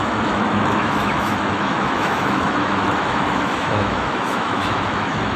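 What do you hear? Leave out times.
Steady engine hum of idling buses mixed with general traffic noise, with no distinct events.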